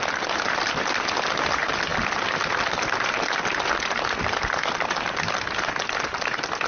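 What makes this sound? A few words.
applause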